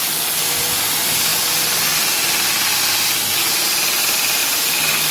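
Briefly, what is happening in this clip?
A 2x72 belt grinder running steadily while a forged steel knife blade is ground across the belt, a hum under a loud rasping hiss of steel on the abrasive.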